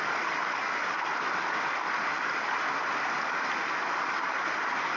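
Steady, even hiss of background noise with no distinct clicks or knocks.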